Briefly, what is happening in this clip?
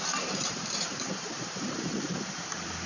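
Komatsu PC200 hydraulic excavator digging in rock: its bucket scrapes and rocks knock and clatter against each other over the steady diesel engine.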